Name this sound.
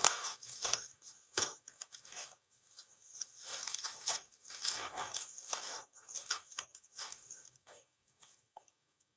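cardboard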